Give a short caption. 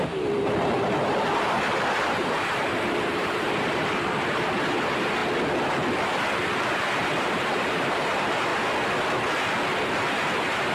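Honda EX5 Dream four-stroke single-cylinder underbone motorcycle ridden at speed, its engine running at high revs under heavy wind noise on the microphone.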